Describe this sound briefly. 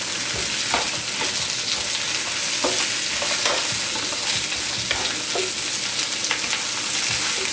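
Baby bok choy stir-frying in a hot nonstick wok: a steady sizzle, with a wooden spatula scraping and knocking against the pan now and then as the greens are turned.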